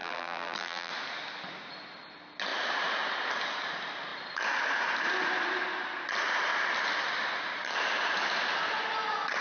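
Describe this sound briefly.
Rally of paleta cuir pelota: the leather ball struck by wooden paletas and smacking off the court walls.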